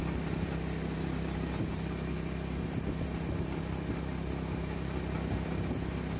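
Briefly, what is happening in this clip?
Motor vehicle running at steady speed, heard from on board: an even engine drone with a constant low hum under road and wind noise.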